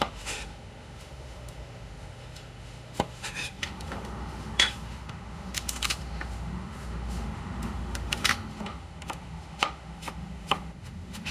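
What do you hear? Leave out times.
Kitchen knife cutting on a thick wooden chopping board: irregular sharp knocks as small calamansi are halved and, later, garlic cloves are sliced with a cleaver-like blade. A steady low background noise runs underneath.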